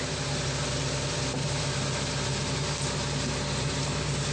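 Diced carrot and onion sizzling gently in a nonstick frying pan as they are stirred with a slotted metal spatula, over a steady low hum, with one light tap of the spatula about one and a half seconds in.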